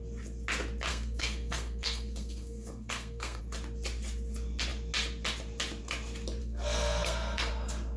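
Tarot cards being handled and shuffled: a run of irregular sharp snaps and taps from the cards, with a brief rustle about six and a half seconds in, over a steady low hum.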